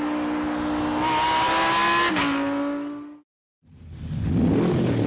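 High-revving supercar engine with a steady, high, whining note that rises slightly and is cut off suddenly. After a half-second gap a deeper, rougher engine note swells up and holds, loud.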